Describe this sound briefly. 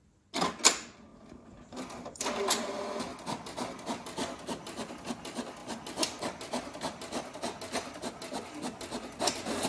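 HP inkjet printer printing.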